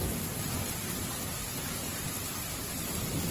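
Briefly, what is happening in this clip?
Heavy rain falling steadily in a thunderstorm, with low thunder rumbling, swelling and fading several times.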